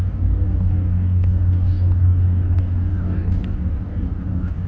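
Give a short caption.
A steady low engine-like hum, like machinery or an idling engine running.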